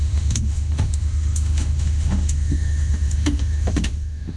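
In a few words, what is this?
harness buckles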